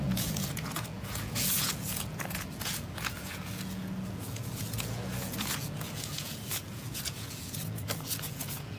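Paper banknotes rustling and crinkling in quick, irregular bursts as they are handled and slid into a plastic binder pouch, over a steady low hum.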